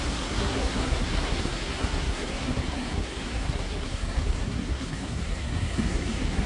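Wind blowing over the microphone with a low, uneven rumble, over the steady wash of small surf breaking on a sandy beach.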